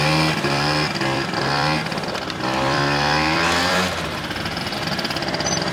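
Small moped engine revving up in several rising surges as it pulls away, then running steadily at a lower pitch from about three and a half seconds in.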